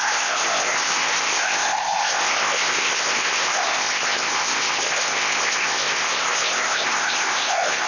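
Theatre audience applauding steadily, with scattered cheers and whoops rising over the clapping.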